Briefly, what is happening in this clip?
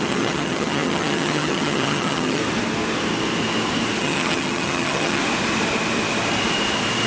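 R160 subway train running, heard from inside the car: a loud, steady rushing roar of wheels and air.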